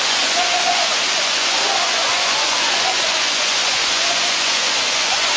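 Waterfall: a steady, unbroken rush of water falling onto rocks, with faint voices in the distance.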